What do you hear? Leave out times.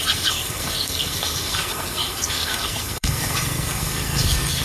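Small birds chirping steadily and busily, with a few sharp clinks of a metal spoon against a plate as a person eats.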